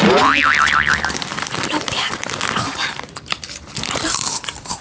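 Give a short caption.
Close-miked crunching and chewing of crispy junk-food snacks, with plastic snack wrappers crinkling.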